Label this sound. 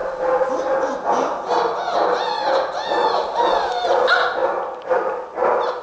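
puppy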